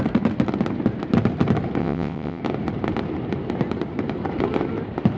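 Fireworks display: a rapid, irregular string of bangs and crackles from shells bursting, many a second, over a constant background noise.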